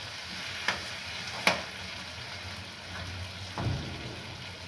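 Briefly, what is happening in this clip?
Cut sausages sizzling in a frying pan as a metal spoon stirs them, with a steady hiss and a few sharp clicks of the spoon against the pan.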